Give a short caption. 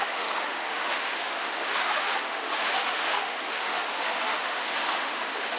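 Water lapping and splashing with rain falling: a steady wash of noise broken by frequent small splashes.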